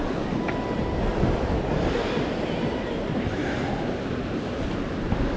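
Ocean surf washing and breaking against the rocky cliff base, with wind rumbling on the microphone: a steady, loud rush.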